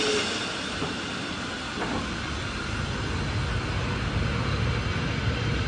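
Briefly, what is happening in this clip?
Rhaetian Railway passenger train rolling past on the track.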